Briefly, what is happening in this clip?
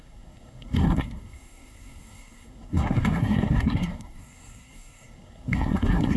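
A diver breathing underwater through breathing apparatus.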